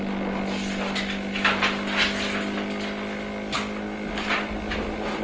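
A steady electrical hum, with a few brief faint hissing sounds over it.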